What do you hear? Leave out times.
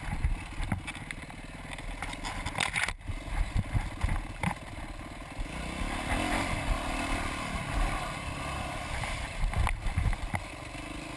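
Off-road motorcycle engine revving up and down with the throttle as it rides a rough dirt trail, with frequent sharp clattering knocks from the bike over bumps and ruts.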